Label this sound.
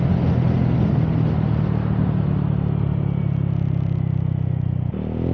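scooter engine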